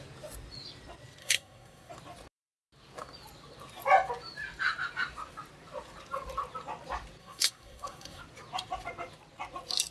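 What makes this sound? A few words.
rooster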